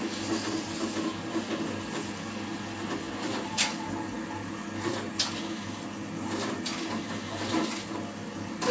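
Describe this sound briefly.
ATM cash dispenser working through a withdrawal: a steady mechanical hum that stops suddenly.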